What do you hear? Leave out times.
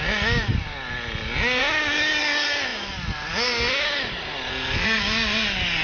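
Small combustion engine of an XTM XLB RC car revving under throttle.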